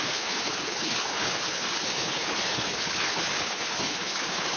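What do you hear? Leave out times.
Waterfall: a steady rush of falling water, its hiss turning brighter and duller a few times.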